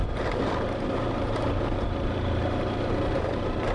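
Motorcycle engine running at a steady pace on a corrugated, muddy dirt road, with wind on the microphone and a few faint knocks from the bumps.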